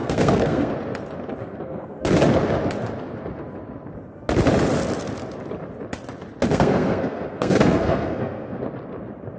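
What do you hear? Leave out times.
Aerial fireworks shells bursting overhead.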